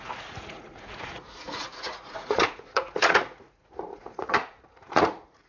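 Gloved hands squishing and kneading ground pork sausage mix in a plastic bowl, then several loud scrapes and knocks as the bowl is tipped over against a disposable aluminium foil pan to turn the meat out.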